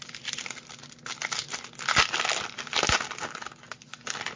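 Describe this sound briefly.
Foil wrapper of a baseball card pack being torn open and crinkled by hand.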